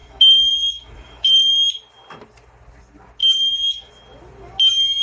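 Siterlink combination smoke and carbon monoxide detector sounding its smoke-alarm test after its test button is pressed. The piezo sounder gives high-pitched beeps: three half-second beeps, a pause, then the beeping starts again.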